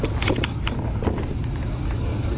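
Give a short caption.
Steady low rumble of wind buffeting the microphone and tyres rolling as the bicycle moves along, with scattered light clicks and rattles.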